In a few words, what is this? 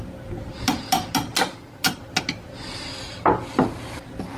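hammer and punch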